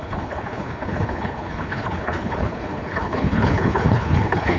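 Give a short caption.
3ES5K 'Ermak' three-section electric freight locomotive and its freight train approaching while picking up speed. The rumble of wheels on rail grows steadily louder.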